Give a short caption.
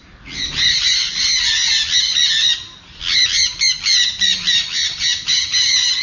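A large flock of sun conures screeching, many shrill calls overlapping, with a few brief lulls.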